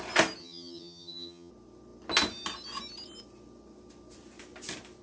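Electric pressure cooker (Instant Pot) lid being twisted to unlock and lifted off the pot after pressure release. It gives a few sharp plastic-and-metal clicks and clunks, the loudest two near the start, over a faint steady hum.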